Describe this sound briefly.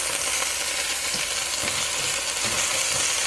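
Skinless chicken thighs sizzling steadily as they sear in a hot stainless steel pan with a little olive oil, browning rather than frying.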